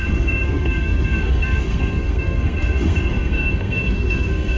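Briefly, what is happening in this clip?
Covered hopper cars of a long freight train rolling past a grade crossing: a loud, steady low rumble of steel wheels on rail. A few steady high ringing tones sit over it.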